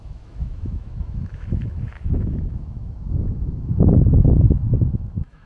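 Wind buffeting the microphone: an irregular low rumble that swells to its loudest about three and a half seconds in and cuts off suddenly near the end.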